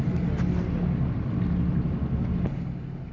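Boat engine running steadily at low speed, dropping slightly in pitch about two and a half seconds in, over a rush of water and wind noise.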